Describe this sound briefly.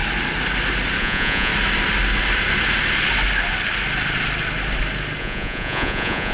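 Go-kart engine running on track, its pitch rising and falling again and again as it accelerates and slows through corners, with wind buffeting the microphone.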